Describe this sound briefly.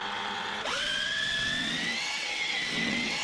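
Cordless power drill turning a 25 mm earth auger into the soil.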